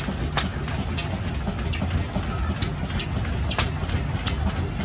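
Large Fairbanks Morse stationary engine running with a steady low throb, with sharp clacks that come about once a second at uneven intervals.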